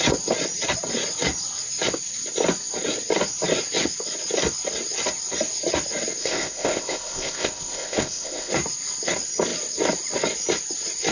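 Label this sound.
knocking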